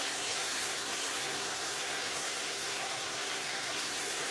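Chicken pieces and chicken mince sizzling steadily in hot oil in a frying pan, stirred with a spatula, over a faint steady tone.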